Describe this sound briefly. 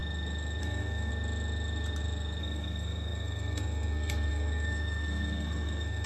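Steady electrical hum with a thin high whine from the DVDF test bench's running motor-generator set, while it supplies the raised output voltage at double frequency. A few faint clicks come through it.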